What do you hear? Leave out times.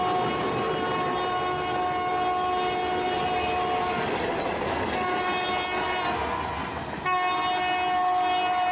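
Freight locomotive's air horn sounding a chord of several tones in long blasts.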